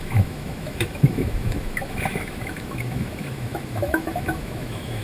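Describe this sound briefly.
Underwater sound picked up through an action camera's waterproof housing.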